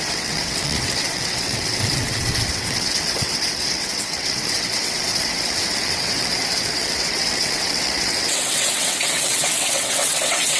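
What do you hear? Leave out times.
Heavy rain pouring down during a thunderstorm, with thunder rumbling.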